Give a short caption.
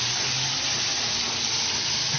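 Battered food deep-frying in a wok of hot oil: a steady dense sizzle that eases off slightly as it goes on, with a few small pops.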